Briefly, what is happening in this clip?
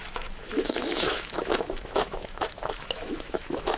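Close-miked chewing of jjajang rice and kimchi.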